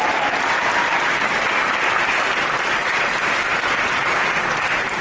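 Audience applauding, steady and loud, dying away near the end.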